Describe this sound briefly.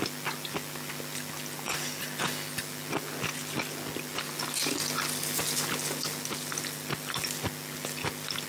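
Close-up mouth sounds of eating raw-shrimp koi salad with fresh leafy greens.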